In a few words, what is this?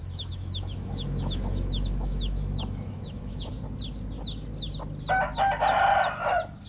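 chicken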